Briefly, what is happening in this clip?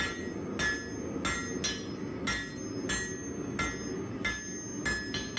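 Blacksmith's hand hammer striking red-hot steel on an anvil while forging a pair of tongs.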